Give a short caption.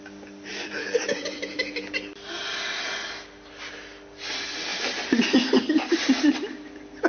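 A person blows up a balloon by mouth in long, hissing puffs of breath, with laughter among the later puffs.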